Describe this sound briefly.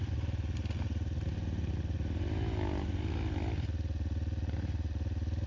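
Enduro motorcycle engine running steadily while riding, with a few brief rises and falls in engine speed, over clattering and crunching from rough ground.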